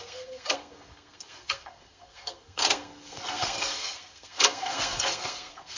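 Stanley petrol generator's recoil pull-starter yanked several times, each pull a click and a brief rattling turn-over of the engine that does not catch.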